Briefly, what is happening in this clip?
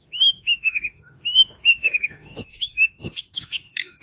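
Long-tailed shrike singing vigorously.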